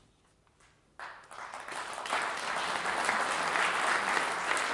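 Audience applauding: a short hush, then clapping starts about a second in, swells quickly and holds steady.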